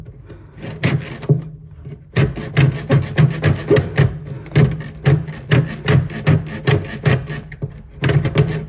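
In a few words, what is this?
stick scraping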